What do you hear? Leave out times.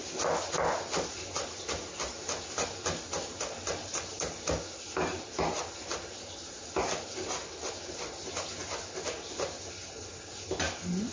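Cleaver chopping garlic cloves on a wooden cutting board.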